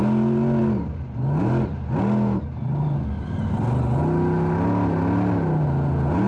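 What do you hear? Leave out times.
Raminator monster truck's engine heard from inside the cab, revving up and falling back again and again as the throttle is worked, with brief lifts off the throttle between pulls.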